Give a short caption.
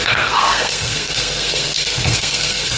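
Wooden spoon stirring thick mung bean dosa batter in a glass bowl.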